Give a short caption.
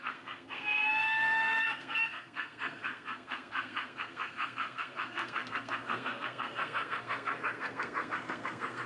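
Hornby GWR Dean Single model locomotive's Wheeltappers DCC steam sound through a small sugarcube speaker: an even rhythm of exhaust chuffs as it runs.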